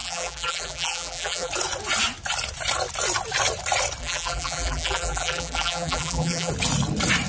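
Cow being milked by hand: milk squirting from the teats in a steady rhythm of short spurts.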